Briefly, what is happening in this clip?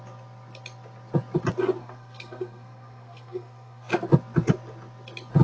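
Computer mouse clicks and a few keyboard keystrokes, short sharp clicks, some in quick pairs, coming at irregular intervals over a faint steady electrical hum.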